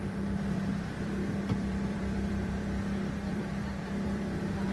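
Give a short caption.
Motorboat engine running steadily with a constant low drone, over wind and water noise.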